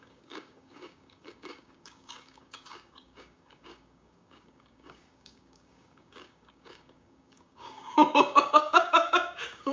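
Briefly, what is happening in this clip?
A person biting and chewing a crunchy Flamin' Hot Nacho Doritos tortilla chip, with many small, sharp crunches.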